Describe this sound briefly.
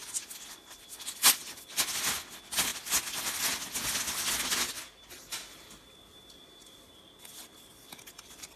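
Rustling and crinkling of clothes being handled.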